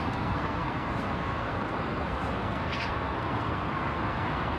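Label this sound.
bird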